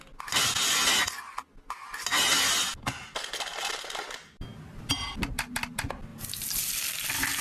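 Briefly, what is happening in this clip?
Plastic toy kitchen pieces being handled: clicks, taps and light clatter of toy food, utensils and dishes.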